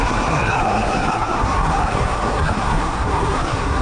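Zero FXS electric motorcycle's motor whining as it accelerates, the whine rising slowly in pitch, over heavy wind rush on the microphone.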